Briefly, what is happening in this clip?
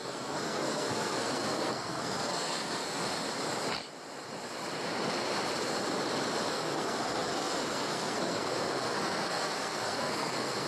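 Sea surf washing and breaking against a rocky shore, a steady rushing wash, with wind buffeting the microphone.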